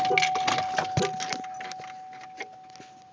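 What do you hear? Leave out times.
Ignition keys jangling and the ignition switch clicking as the key is turned back and forth in a 2003 Chevy Trailblazer, with no starter cranking and no engine sound: a no-crank, no-start.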